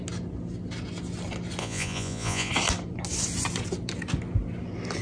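Tarot cards being shuffled by hand: faint, scattered rustling and sliding of cards, with one sharp click about three seconds in.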